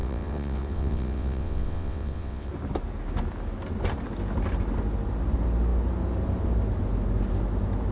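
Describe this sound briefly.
A BMW 520d F10 with its four-cylinder diesel on the move: a steady low rumble of engine and road noise with a few faint clicks.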